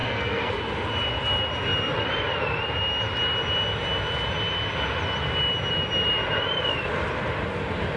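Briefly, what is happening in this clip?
Airbus A320-family airliner's twin jet engines at take-off power during the take-off roll. A steady, continuous roar with a thin high whine held through most of it.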